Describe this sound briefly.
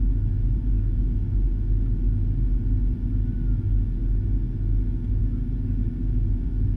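Boeing 757 cabin noise while taxiing: a steady low rumble from the engines at idle, heard through the fuselage beside the window.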